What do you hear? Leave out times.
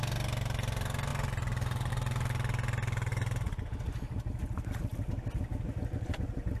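ATV engine running at raised revs.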